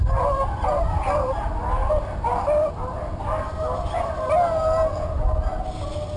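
A flock of wild turkeys clucking and purring: many short, wavering, overlapping calls, over a low rumble on the microphone.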